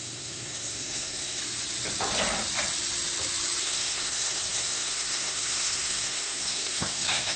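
Mushrooms, onion and garlic sizzling in a hot wok, a steady frying hiss. A couple of faint knocks come about two and a half seconds in, and a sharp click comes near the end.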